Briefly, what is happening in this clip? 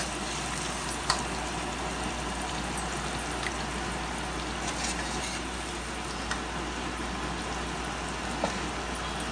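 A serving spoon scraping and clicking now and then against a frying pan as mutton chops in thick gravy are spooned out, with wet drips and pours of gravy into a bowl, over a steady low hum.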